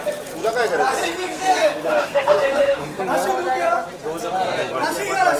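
Several people talking over one another: a murmur of overlapping voices with no single clear speaker.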